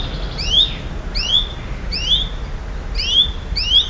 Buchet, Deutschland - Vogelwettschreien / Birds battle
Zwei Vögel schreien um die Wette, auf der westlich gelegenen Straße fährt ein Bus, ein Flugzeug fliegt über das Gebiet.
Two birds crying for the bet, a bus drives on the westerly street, a plane flies over the area.
Germany, Germany